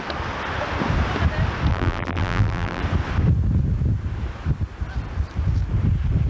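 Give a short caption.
Wind buffeting the camcorder microphone on an open beach.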